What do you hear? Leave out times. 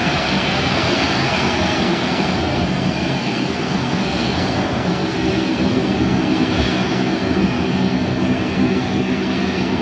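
De Havilland Dash 8 turboprop airliner taxiing with its propellers turning.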